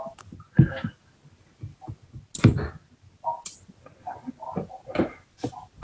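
Irregular clicks and knocks heard over a video call's audio, the two loudest about a second and nearly three seconds in.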